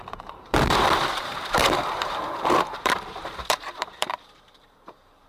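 Car crash recorded from inside the car: a sudden loud impact about a second in, then crunching and a string of sharp cracks and knocks over the next three seconds, fading off before the sound cuts out.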